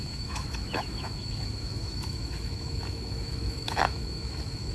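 Steady high-pitched insect drone, like crickets or cicadas, over a low rumble, with a short knock about three and a half seconds in.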